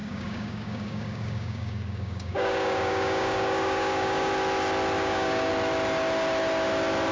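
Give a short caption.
Union Pacific GE C45ACCTe diesel locomotives sound a multi-tone air horn in the grade-crossing pattern: long, long, short.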